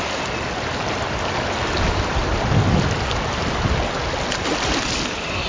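River current running over a shallow gravel bed, with wind gusting on the microphone and a few faint clicks.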